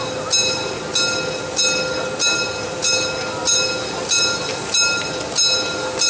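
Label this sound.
metal clang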